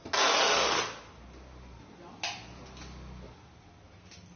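Packing tape pulled off the roll with a loud screech lasting about a second, as a strip is stretched across a cardboard box. A short sharp click follows a couple of seconds later.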